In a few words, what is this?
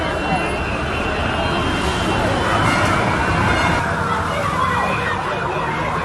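police siren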